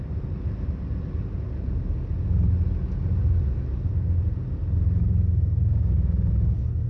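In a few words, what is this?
bus engine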